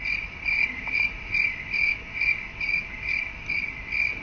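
Cricket chirping at an even pace, a short high chirp a little over twice a second.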